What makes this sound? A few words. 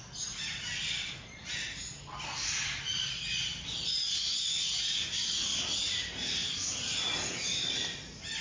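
macaw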